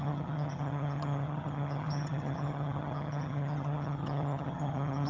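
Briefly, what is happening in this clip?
Outdoor field ambience: insects chirping in quick repeated pulses over a constant hiss. Underneath runs a low steady hum that changes pitch a few times.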